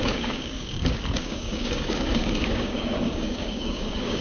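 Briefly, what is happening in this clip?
Mountain bike descending a dirt trail: tyres crunching over the ground and the bike rattling over bumps, with wind rushing over the camera microphone.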